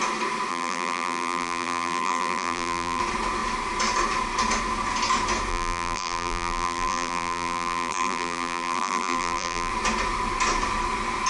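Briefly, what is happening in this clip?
Steady hum and whine of a running kitchen appliance, under scattered light clicks and clinks of utensils and dishes being handled.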